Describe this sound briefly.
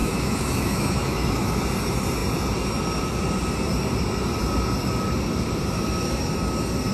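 Steady jet turbine whine over a broad rush from a parked Boeing 747 presidential jet (VC-25A) running at idle, with a few thin high tones held even and unchanging.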